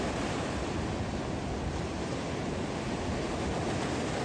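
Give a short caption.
Ocean surf breaking and washing up a beach.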